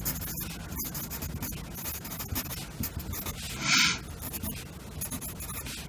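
Graphite pencil writing on lined paper: faint, irregular scratching strokes, with one brief louder rasp about three and a half seconds in.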